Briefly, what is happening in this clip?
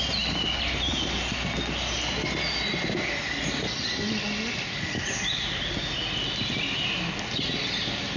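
Wild songbirds chirping and singing, many short high calls scattered throughout, over a steady outdoor background hiss.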